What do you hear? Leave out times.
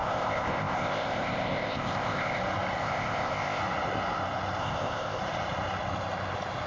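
Manure spreader truck's engine running steadily as it drives across the field spreading chicken manure, with a steady whine on top of the drone.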